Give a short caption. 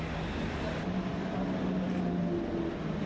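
Slow-moving cars and a tour bus rounding a tight hairpin, their engines giving a steady low hum, with people talking nearby.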